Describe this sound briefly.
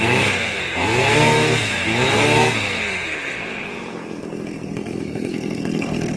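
Robin NB231 brush cutter's small two-stroke engine idling.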